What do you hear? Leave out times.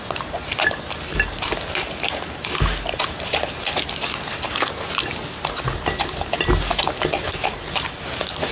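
A dog eating beef kibble with pieces of sweet potato and bell pepper off a ceramic plate, close to a microphone: irregular crunching and chewing with many sharp clicks and occasional soft low thumps.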